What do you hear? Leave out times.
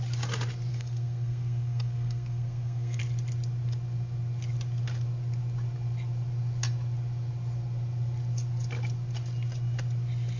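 A steady low hum.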